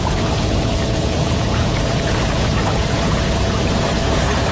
Tamsui River, New Taipei City - Acoustic wave water
Acoustic wave water, There are boats on the river
Zoom H2n MS+XY